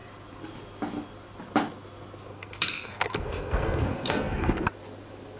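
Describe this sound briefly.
Handling noise.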